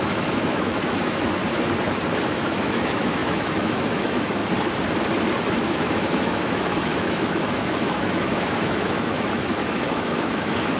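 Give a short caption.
Running water of a stream: a steady, even rush with no breaks.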